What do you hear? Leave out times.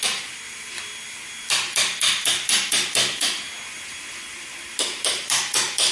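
Small adjustable wrench tapping the edge of a large 3D print on a printer's build plate to knock it loose.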